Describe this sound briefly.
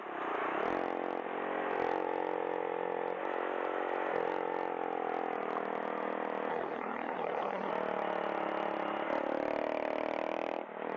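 Honda Monkey 125's single-cylinder engine running as the bike is ridden, its revs rising and falling slowly through the bends, with several brief dips in revs along the way.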